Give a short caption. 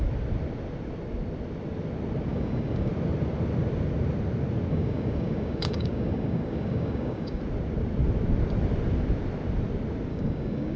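Wind buffeting the microphone: a steady low rumble.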